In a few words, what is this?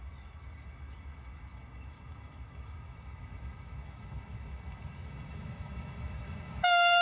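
train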